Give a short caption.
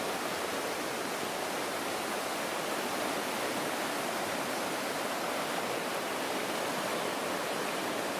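Oirase Stream's rapids rushing over rocks.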